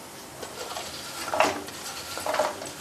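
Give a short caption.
A wooden spatula scraping and knocking as pieces of fried chicken go into a nonstick pan of frying masala.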